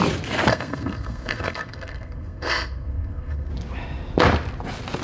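Large cardboard shipping box being opened and handled: scattered rustling and scraping of cardboard, with one sharp knock about four seconds in.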